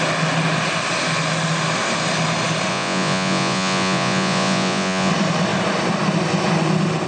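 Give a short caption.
Airbus A320-family airliner's turbofan jet engines running at taxi power as the jet rolls close past. A steady, loud engine rush carries a high whine and a low hum that beats on and off.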